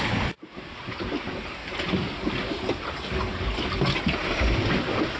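Low rumble of wind and boat motion inside a small sailboat's cabin, with scattered knocks and clicks. The sound cuts out for an instant about half a second in.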